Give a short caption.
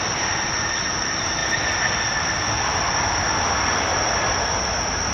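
A jet airliner's engines on its landing roll.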